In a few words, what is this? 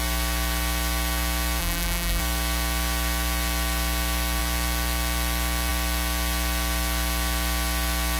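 mains hum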